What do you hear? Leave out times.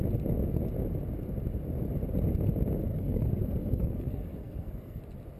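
Airflow of paraglider flight buffeting the camera microphone: a steady low rumble of rushing wind.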